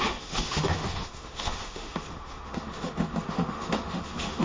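Cardboard box flaps being pulled open by hand, with rustling and scraping cardboard and many small, irregular clicks as the metal staples holding the flaps give way.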